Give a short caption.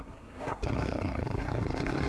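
Tiger roaring and growling: a string of deep, rough calls spliced together, with abrupt cuts between the segments.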